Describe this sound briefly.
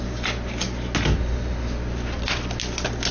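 Trading cards being handled and sorted with gloved hands: soft scattered rustles, slides and light clicks.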